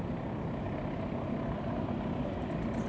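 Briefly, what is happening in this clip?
KAI diesel-electric locomotive's engine running steadily as it pulls a passenger train away from the station, growing slightly louder as it approaches.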